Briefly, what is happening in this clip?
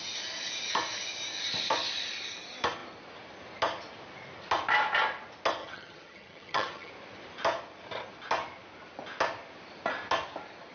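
Hammer striking a drift to drive a ball bearing into the cast gearbox housing of an oil expeller.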